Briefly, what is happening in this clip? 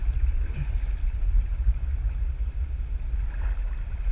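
Shallow river water rippling and gurgling over rocks around a kayak's hull, a steady hiss, with a constant low rumble underneath.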